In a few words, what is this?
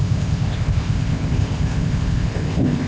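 rumble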